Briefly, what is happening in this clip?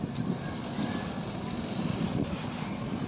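Steady low engine rumble of heavy machinery or traffic, running without a break.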